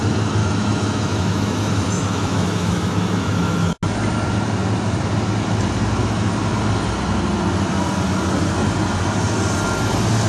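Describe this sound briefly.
Heavy mining machinery running: the diesel engines of a large hydraulic excavator and haul dump trucks working coal, a steady machine noise.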